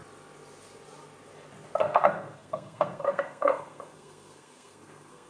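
A short cluster of clattering knocks as kitchenware is handled on a granite counter, with the blender jug being moved aside, between about one and a half and three and a half seconds in, over a faint steady background hum.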